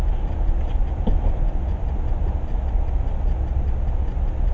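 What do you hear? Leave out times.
Steady low background rumble and hiss with a few faint, isolated clicks or ticks.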